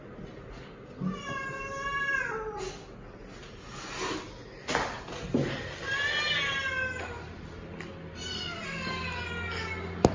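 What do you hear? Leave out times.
A cat meowing over and over: about nine drawn-out, high-pitched meows, most falling in pitch.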